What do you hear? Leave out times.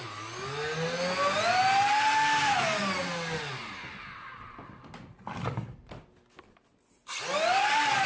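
3D-printed RC hovercraft's electric motor and 3-inch propeller whining, its pitch rising and falling as the throttle is changed.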